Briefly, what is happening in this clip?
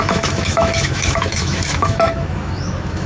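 Papaya salad being pounded and tossed in a clay mortar.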